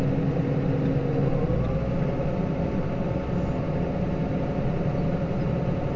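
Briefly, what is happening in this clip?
Case Maxxum 150 tractor's diesel engine running steadily under load while pulling a four-furrow Kverneland plough, heard from inside the cab.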